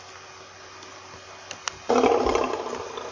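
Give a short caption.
A lion roaring in a bout: a few long, loud roars.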